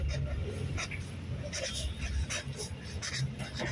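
Felt-tip marker writing on paper: faint, irregular short strokes as letters are written.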